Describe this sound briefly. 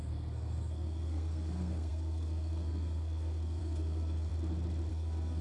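Cummins ISC inline-six diesel engine of a 1999 Nova Bus RTS, heard from on board.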